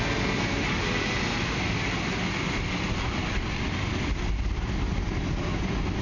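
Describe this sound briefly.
Jet airliner's engines and rushing noise heard from inside the cabin as the plane rolls fast along the runway.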